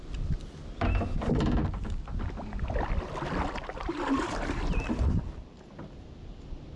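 Knocking and rustling of handling inside a kayak, louder and busier from about half a second in to nearly five and a half seconds in.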